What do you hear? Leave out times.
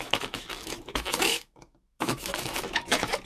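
Long latex modelling balloons being bent and twisted by hand.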